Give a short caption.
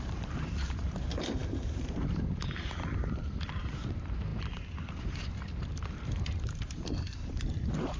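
Wind buffeting the microphone in a steady low rumble, with scattered knocks and clunks from gear being handled on the deck of a jon boat.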